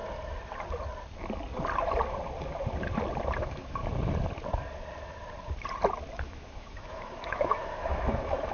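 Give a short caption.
Muffled underwater noise picked up by a submerged camera: a steady low rumble of moving water with a wavering mid-pitched hum and scattered faint clicks and gurgles.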